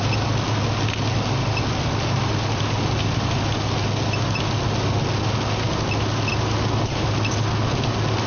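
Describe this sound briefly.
Steady road and engine noise of a car driving on an expressway, heard from inside the cabin, with a constant low hum.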